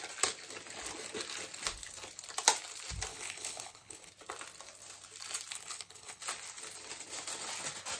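A clear plastic bag crinkling and crackling as an audio interface is unwrapped from it, with irregular small snaps and a sharper crackle about two and a half seconds in.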